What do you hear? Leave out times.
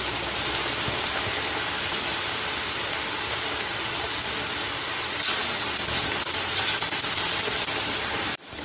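Gram-flour pakora batter deep-frying in hot oil in a wok: a steady sizzle, swelling into louder crackling several times as more batter goes into the oil.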